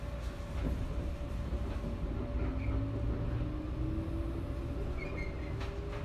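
JR Shikoku 121 series electric train running, heard from inside the car: a steady low rumble of wheels on rail, with the traction motor whine slowly rising in pitch from about half a second in as the train picks up speed.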